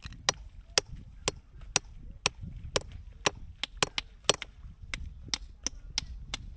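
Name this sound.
shell knocking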